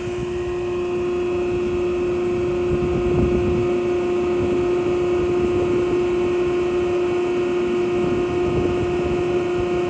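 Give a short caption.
Palatek Sullivan 20 hp rotary screw air compressor running steadily under power, a steady hum with a whine.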